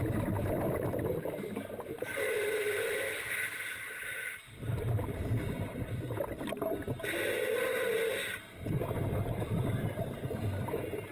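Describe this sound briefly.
Scuba diver breathing through a regulator underwater: a hiss on each inhale.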